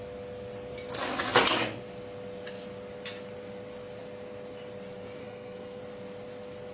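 HY-B02 automatic transformer tape-wrapping machine running one wrap cycle: a loud whirring rush lasting about a second as it winds tape around the transformer core, over a steady hum. A few light clicks follow as the wrapped part is taken out.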